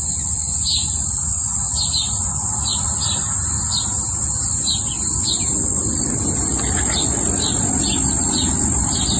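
A steady, high insect trill of the cricket kind, with short chirps repeating about once or twice a second over a low background rumble.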